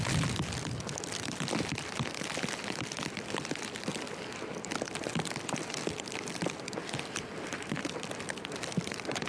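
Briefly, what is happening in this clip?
Footsteps crunching in fresh snow, many irregular crisp crunches over a steady hiss of wind-driven snowfall.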